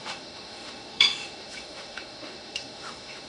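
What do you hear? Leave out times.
Metal spoon clinking and scraping against a ceramic bowl while eating.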